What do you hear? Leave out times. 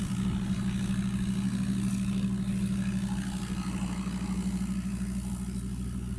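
An engine running at a steady idle.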